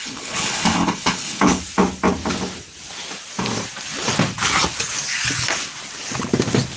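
Footsteps and light knocks and thumps inside a narrowboat cabin, coming irregularly every half second or so.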